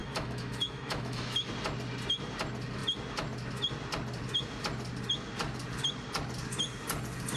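Sheet-metal punch press stamping slots in a steel sheet: a fast, even rhythm of sharp metallic strikes over a steady machine hum, with a short high squeak repeating about every three-quarters of a second.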